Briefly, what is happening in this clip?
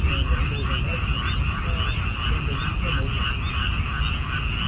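Chorus of many frogs calling continuously, a dense rapid pulsing of overlapping calls, with scattered lower, falling calls underneath.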